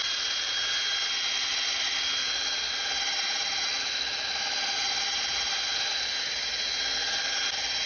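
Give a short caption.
Handheld rotary polisher spinning a yellow foam pad with light polish over a glossy 3D-printed helmet shell. It is the fine polishing stage that takes out light scratches and swirls. The motor runs at a steady speed with a whine of several steady tones.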